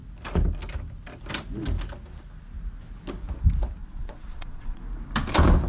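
Scattered short knocks and clunks over a low steady rumble, with one louder, longer thud near the end.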